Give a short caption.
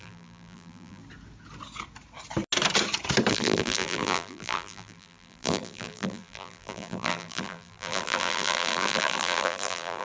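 Boxer puppy playing with a ball: several irregular bursts of rustling and clicking noise with short quieter gaps.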